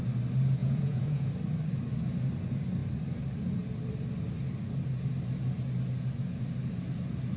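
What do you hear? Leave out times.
Heavy rain and rushing floodwater, a steady loud roar, with a car pushing through the flooded street.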